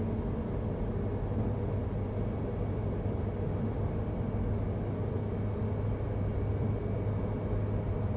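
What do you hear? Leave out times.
Car driving at motorway speed, heard from inside the cabin: a steady low hum of engine and tyre road noise.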